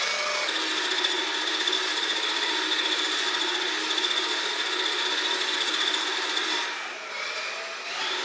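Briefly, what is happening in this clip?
Electric 1/10-scale RC4WD Desert Runner truck driving, its motor and planetary reduction gearbox giving a steady high whine over gear and tyre noise.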